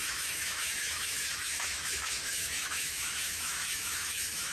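Sponge scrubbing a kitchen work surface in regular back-and-forth strokes: a steady, scratchy rubbing hiss.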